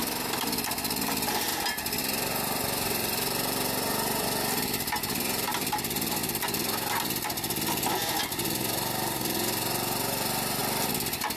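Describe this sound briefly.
Small petrol engine of an Ezendam rootballing machine running steadily, with frequent sharp clicks and knocks from the digging spades working the soil.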